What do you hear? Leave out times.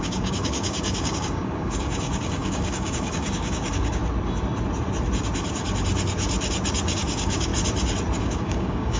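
Oil pastel rubbing on paper in quick back-and-forth colouring strokes, a steady scratchy sound with brief pauses now and then.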